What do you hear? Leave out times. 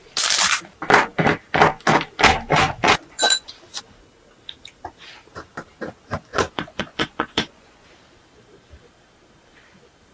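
Kitchen food-prep handling sounds.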